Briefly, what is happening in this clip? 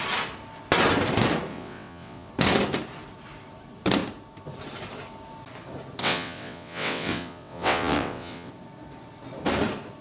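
Bakery work.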